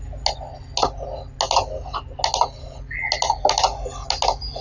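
Sharp clicks of a computer mouse and keyboard, about a dozen at irregular intervals, several in quick pairs.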